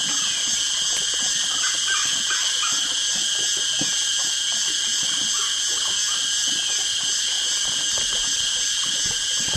Crickets in forest. Mono track. Recorded on field in Nilgiri forests in India.
frogs, field-recording, forest, ambient, india, ambiance, western-ghats, morning, ambience, crickets, nature, nilgiris